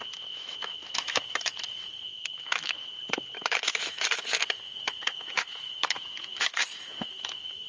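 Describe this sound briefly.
Sharp metallic clicks and clacks of an AR-style rifle being handled while a malfunction is cleared: bolt, charging handle and magazine work, coming in quick clusters, over a steady high tone.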